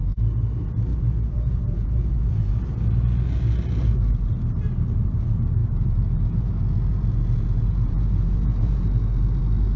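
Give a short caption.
Steady low rumble of a Toyota Camry's engine and tyres on the road, heard from inside the cabin while driving.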